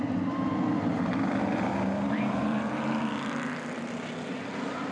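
Field of race trucks' engines running together in a loud, steady drone as the pack goes through the start of the race, easing slightly after about three and a half seconds.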